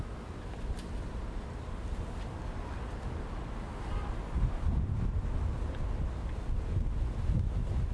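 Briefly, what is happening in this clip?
Wind buffeting the microphone.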